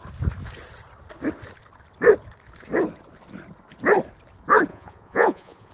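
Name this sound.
dog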